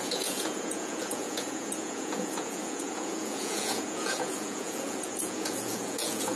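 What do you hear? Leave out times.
Fresh chhana being kneaded by hand on a metal plate.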